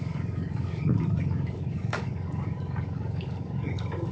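Small boat engine idling with a low, steady throb, with a louder thump about a second in and a sharp knock a little after two seconds.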